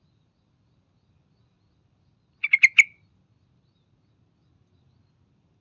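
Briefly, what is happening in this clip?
Yellow-vented bulbul calling.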